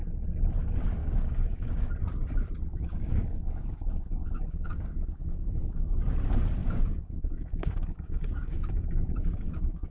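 Moving car heard from inside: a steady low road and engine rumble with wind noise, and a louder rush about six and a half seconds in.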